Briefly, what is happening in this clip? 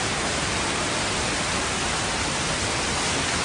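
Muddy floodwater rushing in a torrent down a street, heard as a steady, even rush of noise.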